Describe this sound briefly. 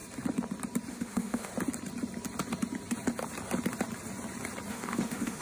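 Electric mochi-making machine kneading and pounding steamed glutinous rice.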